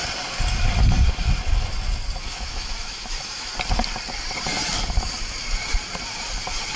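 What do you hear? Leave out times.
Onboard sound of a KTM Freeride E electric dirt bike riding a rough gravel track: wind buffeting the camera microphone and the bike rattling over stones, in uneven gusts.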